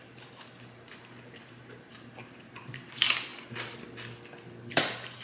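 A person chewing a crispy fried chicken wing, with a couple of louder crunchy bites about three and five seconds in.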